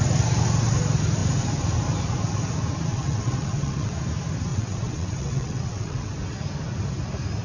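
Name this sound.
ambient noise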